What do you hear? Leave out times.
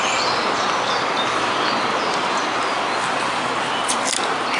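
Birds singing in short warbling phrases against a faint outdoor hiss, with a few soft rustles and sharp little clicks as elm bark is peeled off a young branch by hand.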